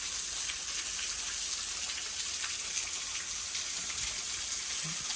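Heavy rain falling steadily, an even hiss of downpour with no letup.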